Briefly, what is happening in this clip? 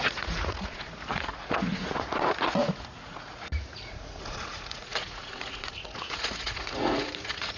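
Irregular crinkling and crunching of the baked chicken's wrapping being pulled open by hand.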